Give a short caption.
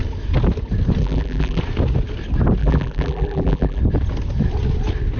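Mountain bike racing down a rough trail: wind buffeting the microphone and the tyres rumbling over dirt and rocks, with frequent clacks and rattles from the bike over the bumps.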